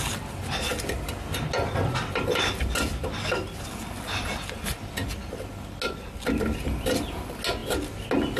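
Spanner working a brake pipe union nut loose at a drum brake's rear wheel cylinder, turned in short strokes and refitted on the nut each time: a scatter of light metallic clicks and scrapes at an uneven pace.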